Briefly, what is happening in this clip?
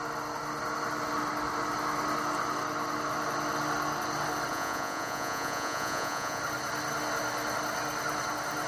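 Drill press running steadily as its bit bores a hole into a part clamped in the machine vise.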